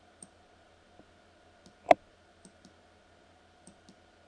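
Computer mouse clicking: a scatter of light clicks and one much louder click a little past two seconds in, over a faint low hum.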